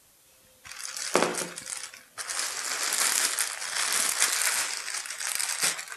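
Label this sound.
plastic bag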